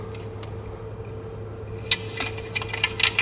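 A skateboard clacking and slapping on pavement several times in quick succession, heard through a phone's speaker over a steady low hum, in the second half.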